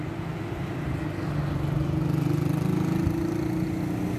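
Road traffic: a motor vehicle engine running close by, its low hum growing louder about halfway through and then easing slightly.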